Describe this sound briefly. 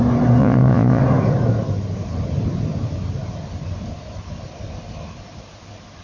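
Cars passing at a roundabout.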